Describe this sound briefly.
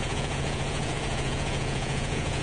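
Riverboat engine running steadily under way: a constant low drone, with the rush of churning water from the wake over it.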